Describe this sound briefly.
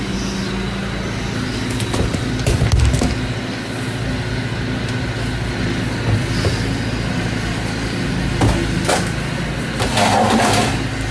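Kitchen counter cleaning: scattered knocks and clatters of objects being moved and set down on the counter.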